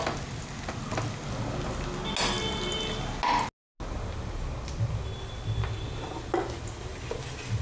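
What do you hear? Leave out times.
Sliced onions frying in ghee in a pan, a low sizzle, with a spoon stirring and clinking against the pan several times.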